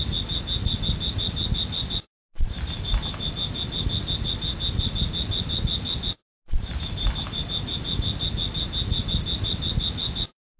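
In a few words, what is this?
insects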